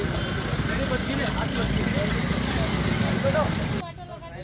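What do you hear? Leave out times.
Roadside traffic ambience: passing vehicles running, with indistinct voices of onlookers and a couple of short high beeps.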